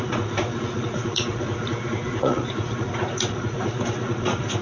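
Soft chewing and mouth sounds while eating, with a few sharp clicks about a second apart, over a steady low hum.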